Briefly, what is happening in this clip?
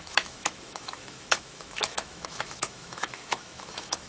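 Playing cards being dealt one at a time onto a carpet.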